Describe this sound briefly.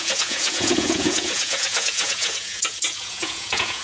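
Tap water running from a sink hose into a stainless bowl of rice as the rice is rinsed.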